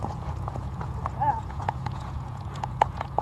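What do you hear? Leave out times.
Hoofbeats of a ridden horse on grass turf.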